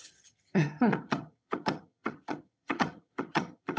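A woman laughing: a run of short voiced bursts, about three a second, starting about a second in and tapering off.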